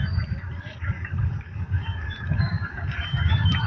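Wind buffeting the microphone, an uneven low rumble that rises and falls, with a few faint, short high-pitched chirps over it.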